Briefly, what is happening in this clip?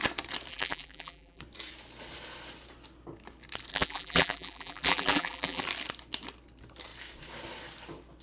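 Foil wrappers of 2018 Topps Chrome trading card packs being torn open and crumpled: loud crinkling with sharp crackles, coming in several spells with quieter gaps between.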